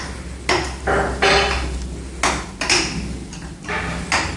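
A series of about seven irregular knocks and rattles, several trailing off briefly, over a low steady hum.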